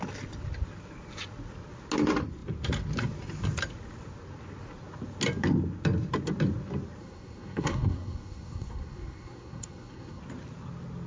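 Metal clanks and knocks of a Granberg chain-filing jig being handled and set in place on a Stihl chainsaw bar, with three louder knocks about one and a half, five and seven and a half seconds in and quieter rattling between them.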